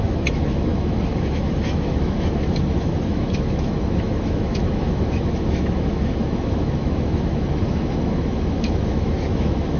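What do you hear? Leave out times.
Eating noises from a takeout meal.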